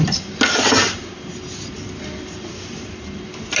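A short scraping rub, about half a second long, as the hard plastic chocolate mould is slid on the stainless-steel bench. Then quiet room tone with a faint steady hum, and a light click just before speech.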